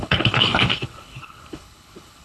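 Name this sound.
guitar case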